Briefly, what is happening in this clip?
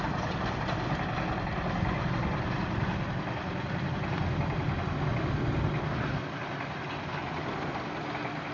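The long-tail propeller engine of a steel ferry barge runs steadily.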